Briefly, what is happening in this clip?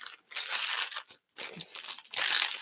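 Christmas wrapping paper being torn and crumpled off a beer can by hand, in several short bursts of rustling and tearing.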